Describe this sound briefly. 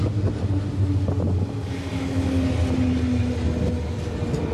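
Orange JR West Osaka Loop Line electric commuter train running past: a deep rumble with a motor whine that falls slowly in pitch.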